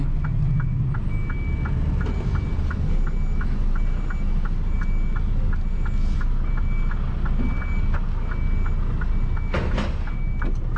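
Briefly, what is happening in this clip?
Mercedes Actros tractor unit's diesel engine running at low revs while reversing, heard from inside the cab, with its reversing alarm giving an even series of beeps nearly the whole way through and a faster regular ticking alongside.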